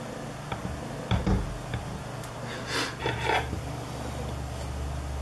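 A large kitchen knife cutting a chocolate-glazed cake on a glass cake stand: two sharp knocks close together about a second in, then softer short scraping sounds, over a faint low hum.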